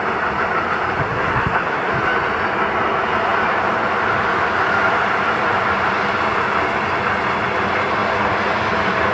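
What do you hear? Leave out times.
A freight train hauled by a DB class 151 electric locomotive running past.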